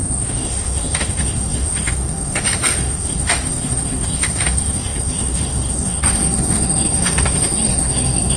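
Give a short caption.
Steady high-pitched insect chorus, with scattered light clicks and clinks of steel wrenches on a bicycle's nuts and frame.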